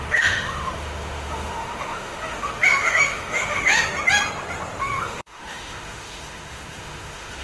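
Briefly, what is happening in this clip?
Pomeranian puppies yipping.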